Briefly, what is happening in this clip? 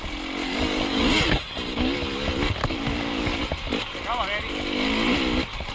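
KTM dirt bike engine running at low revs as it works slowly along a rough trail, the pitch rising and falling as the throttle opens and closes. Occasional short knocks from the bike over bumps.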